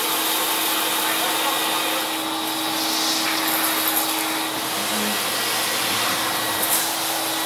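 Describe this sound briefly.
Vacuum cleaner motor running steadily while its floor wand is worked over carpet: a constant hum with a thin high whine over the rush of air.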